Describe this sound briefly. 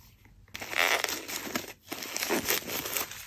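Packaging being unwrapped by hand.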